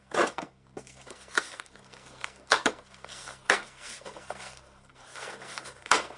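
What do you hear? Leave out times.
Scissors slitting the packing tape on a cardboard shipping box, and the cardboard scraping and rustling as the box is pulled open. The sound is a run of irregular scrapes and snips, with a few sharper, louder strokes.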